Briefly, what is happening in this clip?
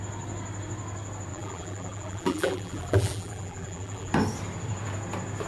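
Steady low kitchen hum and rushing noise.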